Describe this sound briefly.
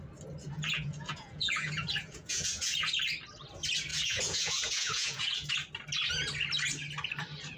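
Budgerigars chattering: dense, fast warbling and chirping.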